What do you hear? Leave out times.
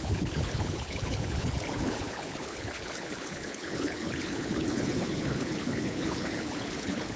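Shallow snowmelt water trickling and running over beach pebbles, a steady gentle rush with occasional low rumbles.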